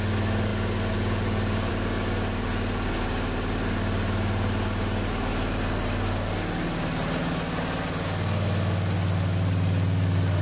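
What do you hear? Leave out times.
Briggs & Stratton Intek V-twin engine of a Husqvarna riding mower running steadily shortly after a cold start, having stood for four months.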